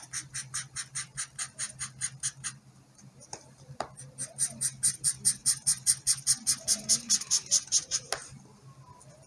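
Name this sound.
marker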